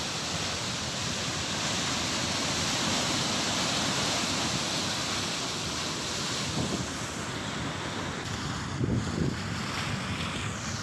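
Fast, muddy floodwater rushing down a concrete spillway channel after heavy rain: a steady, loud rush of water. Near the end the rush thins a little and wind gusts on the microphone.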